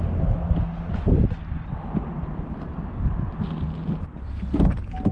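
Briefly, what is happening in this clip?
Wind buffeting the microphone.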